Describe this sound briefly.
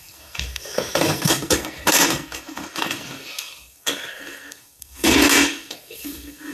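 Irregular knocks and clatter of plastic toys being handled, a toy toothbrush and a toy vacuum cleaner.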